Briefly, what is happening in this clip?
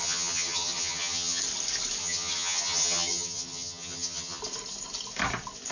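A kitchen tap running in spells as cubed squash is rinsed in a plastic colander, with a few knocks.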